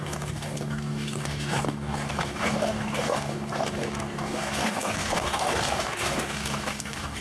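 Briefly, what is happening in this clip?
Dogs wading and paddling through shallow water, with irregular splashing and sloshing that comes and goes, busiest in two stretches.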